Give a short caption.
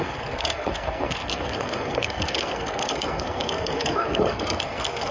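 Martı electric rental scooter rolling along asphalt.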